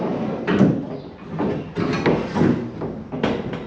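Sliding storage rack built into a pickup truck topper being pulled out on its bearings and swung down: a run of sliding scrapes, rattles and knocks, the sharpest knock about half a second in.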